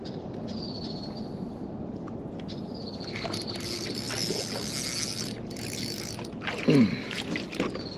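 Spinning reel being cranked, its gears and line roller whirring and clicking, as a bream is reeled in to the kayak. A brief loud sound with falling pitch comes about six and a half seconds in as the fish is lifted from the water.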